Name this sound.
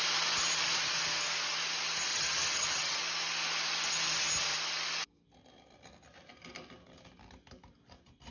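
angle grinder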